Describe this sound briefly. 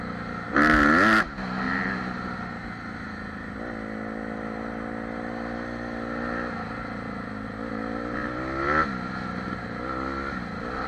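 Honda CRF dirt bike's four-stroke engine revving up and down over and over as the bike rides along a trail, the pitch climbing and dropping with throttle and gear changes.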